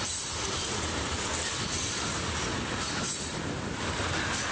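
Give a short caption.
Freight train of crude-oil tank cars rolling past close by: a steady rumble and clatter of steel wheels on the rails.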